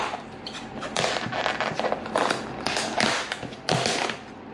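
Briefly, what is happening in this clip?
Clear plastic takeaway food container being opened by hand: its snap-on lid is unclipped and pulled off in a run of irregular sharp plastic clicks and snaps.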